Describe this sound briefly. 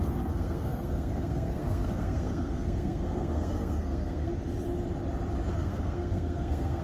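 Freight train of autorack cars rolling past: loud, continuous rumble of steel wheels on rail with a steady tone running over it.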